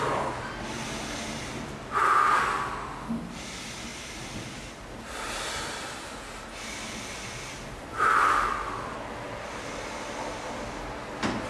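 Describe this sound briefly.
A man's heavy breathing.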